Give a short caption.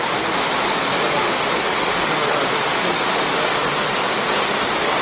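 Small waterfall falling down a rock face into a pool: a steady, unbroken rush of water.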